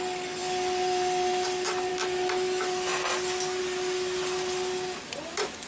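A small electric motor hums at a steady pitch, cutting out about four and a half seconds in and spinning back up near the end. Light clicks and knocks of hand work on metal fittings come through now and then.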